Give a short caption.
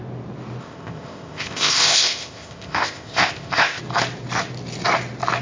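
Hand-turned salt grinder crunching Himalayan pink salt crystals.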